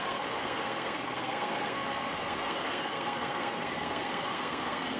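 Outboard motor of a boat running steadily at low speed.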